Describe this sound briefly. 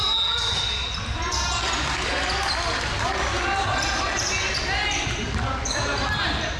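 Basketball game sounds on a hardwood gym court: a ball being dribbled with repeated bounces, sneakers squeaking on the floor, and indistinct voices of players and spectators calling out, all ringing in a large gym.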